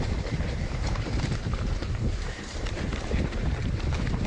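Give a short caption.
Mountain bike descending a dirt singletrack: a steady low rumble of wind buffeting the camera microphone and tyres running over dirt, with scattered clicks and rattles from the bike.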